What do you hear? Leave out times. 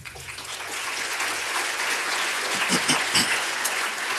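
Audience applauding.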